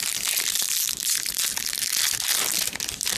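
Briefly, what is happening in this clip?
Trading-card pack wrappers crinkling and cards being handled.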